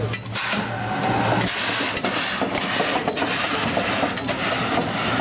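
The steam engine of a Cugnot fardier reproduction hissing and puffing irregularly as it vents steam and gets under way. A low hum fades out about one and a half seconds in.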